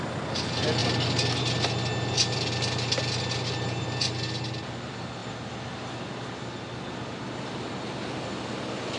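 An ambulance van's engine running close by, a steady low drone, which drops away about four seconds in, leaving a quieter steady outdoor hum.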